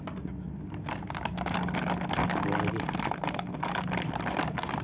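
Rigid plastic toy packaging crackling and rustling in rapid, dense clicks as the box is handled and opened, starting about a second in. A steady low hum runs underneath.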